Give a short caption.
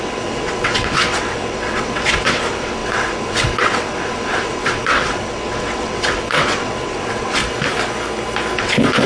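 Hands kneading pizza dough in a bowl.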